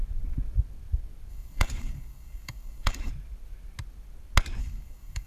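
Three rifle shots from a scoped rifle fired at steel targets, spaced about a second and a half apart, each with a short echo.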